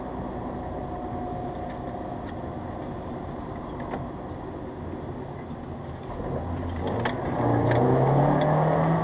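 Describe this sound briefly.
Steady road and engine noise inside a moving car.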